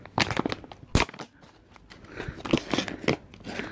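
Plastic packaging of a makeup blending brush being handled and opened: scattered clicks and crinkling, with one sharp click about a second in and softer rustling later.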